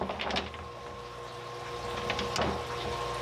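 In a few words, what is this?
rocks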